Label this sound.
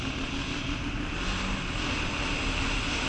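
ATV engine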